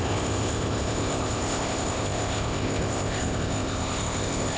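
Cessna Caravan's PT6A turboprop engine and propeller running, heard from inside the cabin as a loud, steady drone, with a thin high whine on top.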